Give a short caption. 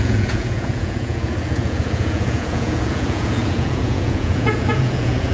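City street traffic.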